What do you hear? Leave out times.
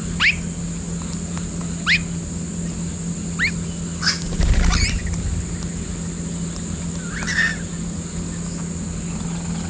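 Mixed flock of backyard birds, including rainbow lorikeets, calling while they feed on the ground.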